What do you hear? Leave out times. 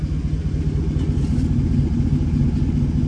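GMC Sierra pickup's exhaust idling, heard up close at the tailpipe: a loud, steady, deep rumble with a fast, even pulse. A 4-inch dual exhaust tip is fitted over the open 3-inch pipe to compare the sound.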